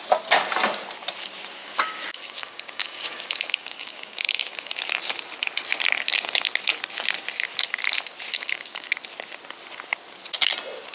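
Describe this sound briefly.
Plastic sauce sachet crinkling and crackling as it is opened and squeezed out by gloved hands. The rustling comes in three bouts of dense crackles.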